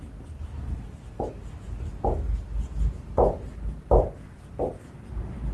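Marker pen writing on a whiteboard: a quiet series of short strokes, about five or six over a few seconds.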